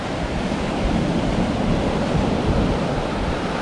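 Ocean surf breaking and washing up on a sandy beach, a steady rushing wash, with wind buffeting the microphone in low rumbles.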